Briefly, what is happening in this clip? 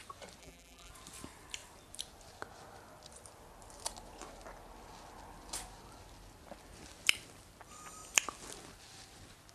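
A person biting and chewing fresh strawberries close to the microphone: scattered wet mouth clicks and smacks.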